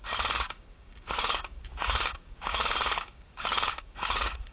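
Airsoft electric rifle firing about six short full-auto bursts in quick succession, each a rapid rattle of shots about half a second long.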